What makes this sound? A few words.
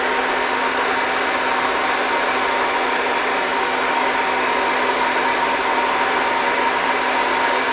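hair dryer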